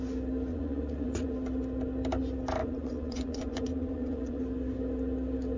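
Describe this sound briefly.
Precision screwdriver taking tiny screws out of an iPhone 11 earpiece bracket: scattered faint clicks of metal on metal, with a handful of sharper clinks.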